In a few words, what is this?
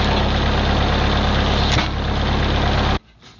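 engine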